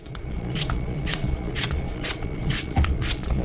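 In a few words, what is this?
knife slicing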